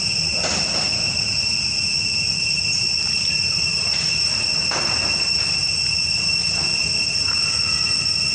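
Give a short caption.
A steady, high-pitched insect drone, a chorus of cicadas or crickets in the trees, holding an unbroken tone, over a low steady rumble with a few faint scattered clicks.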